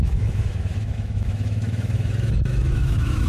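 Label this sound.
vehicle engine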